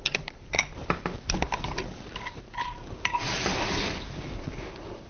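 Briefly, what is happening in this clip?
Open-end spanner clicking and clinking against the metal rotor-housing bolts of a lobe pump as the bolts are loosened and turned out: irregular metal taps and rattles, with a few short rubbing noises.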